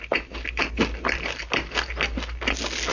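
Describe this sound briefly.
Close-miked eating sounds: wet mouth and lip smacking and chewing, with crackly crunches as a baguette's crust is bitten and chewed.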